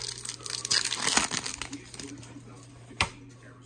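Foil wrapper of a Topps baseball card pack being torn open and crinkled, a dense crackling for about two and a half seconds that then dies away. A single sharp click comes a little after three seconds in.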